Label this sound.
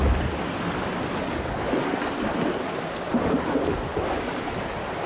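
river water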